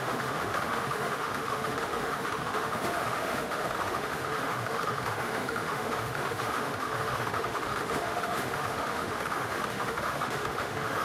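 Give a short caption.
Lottery ball-drawing machine running steadily, its motor humming while the balls tumble and clatter inside it.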